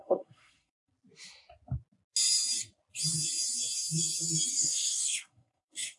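Small electric screwdriver driving screws into a drone's top case. There are a few light clicks, then a short burst of the motor's whir, then a longer run of about two seconds that winds down in pitch as it stops.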